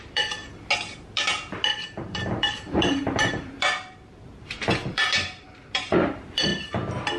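A utensil scraping and knocking inside a stainless-steel saucepan, a string of sharp metallic clinks about two a second with a short pause near the middle, as the last of the filling is scraped out.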